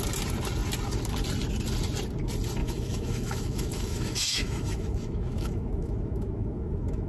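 Steady low hum inside a car, with light rustling and scraping of food packaging as a cheese-sauce cup's lid is peeled off near the start. One short, sharp rustle about four seconds in is the loudest sound.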